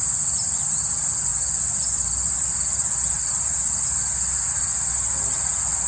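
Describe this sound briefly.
Chorus of insects trilling steadily and high-pitched, without a break, over a low rumble.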